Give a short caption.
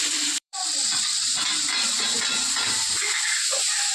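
Chopped onion and tomato sizzling as they fry in a hot kadhai (Indian wok).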